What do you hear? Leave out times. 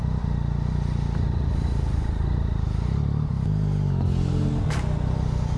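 Yamaha MT-09 Tracer's three-cylinder engine idling and pulling away at walking pace, with occasional sharp clicks.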